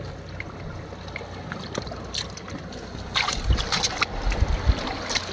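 Shallow seawater sloshing over tidal rocks, with scattered small splashes and clicks, and wind buffeting the microphone in low rumbles in the second half.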